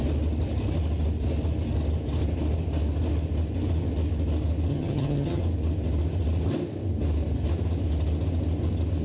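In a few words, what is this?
car engine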